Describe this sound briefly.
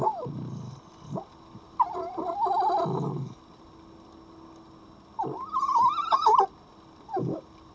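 Red foxes vocalising in short, irregular bursts at close range.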